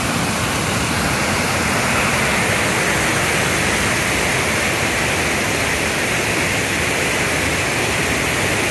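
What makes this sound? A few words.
waterfall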